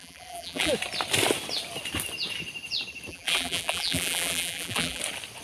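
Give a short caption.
Long-poled oil palm harvesting chisel (dodos) striking into the frond and fruit-bunch stalks of a young oil palm.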